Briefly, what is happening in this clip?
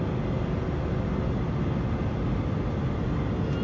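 Steady cabin noise inside an Airbus A320-214 in flight: the even low rumble of its CFM56 engines and the rush of air past the fuselage, with a few faint steady tones above it.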